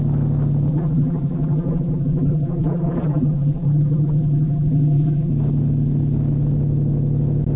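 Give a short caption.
Passenger ferry's engines running under way, a steady, deep, even drone that does not change.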